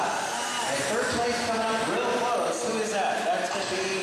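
A man's voice talking in a large echoing hall, over the steady running noise of electric RC short course trucks on a dirt track.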